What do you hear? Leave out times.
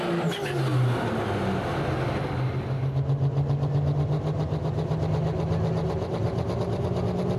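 Diesel pickup pulling a sled at full throttle, the engine holding a steady note under a high turbocharger whistle.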